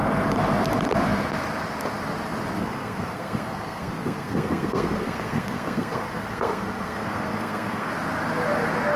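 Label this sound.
vehicle engines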